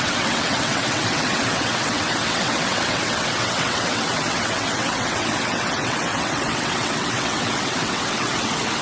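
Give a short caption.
Woodland stream rushing over rocks in small white-water cascades: a steady, dense rush of water.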